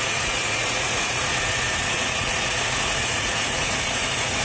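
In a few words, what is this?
angle grinder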